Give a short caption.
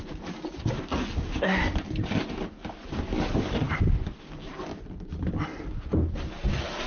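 Large cardboard bike box being carried and manoeuvred through a doorway and down a hallway: the cardboard scrapes and bumps against the door frame and walls in irregular knocks and rubs.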